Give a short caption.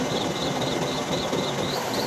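Steady rotor and engine noise of an aircraft filming from above, with a fast, even high flutter and a few steady hum tones.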